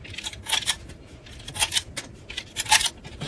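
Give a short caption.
Metal latch needles clicking and scraping as they are slotted one by one into the plastic needle cylinder of a Dean and Bean sock machine, with loose needles clinking as they are picked up. The clicks come irregularly.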